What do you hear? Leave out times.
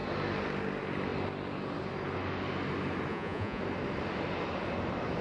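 Airbus A320-232's IAE V2500 turbofan engines running at taxi thrust as the airliner rolls slowly past: a steady jet whine and rumble with several held tones.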